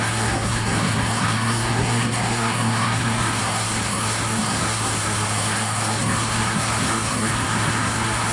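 Mini skid steer loader's engine running steadily, driving a hydraulic Bobcat 48-inch angle broom as it sweeps.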